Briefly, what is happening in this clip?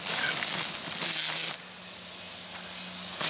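Battery-powered string trimmer running with a steady motor hum, its line cutting through tall grass in repeated crackling bursts.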